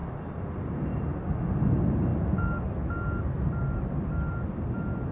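Distant roar of an Airbus A320-214's CFM56 jet engines at climb power just after takeoff, swelling about two seconds in. From about halfway a vehicle's reversing alarm beeps steadily about twice a second.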